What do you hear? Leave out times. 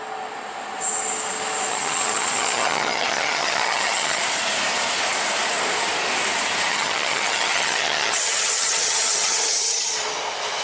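Class 66 diesel locomotive passing with a train of empty container flat wagons.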